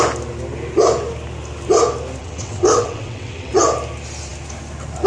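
Belgian Malinois bitch barking: six single barks, about one a second, with a longer gap before the last.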